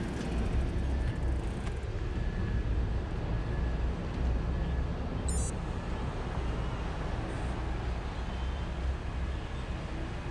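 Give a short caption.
City street traffic heard from a moving bicycle: a steady low rumble of road noise and passing vehicles.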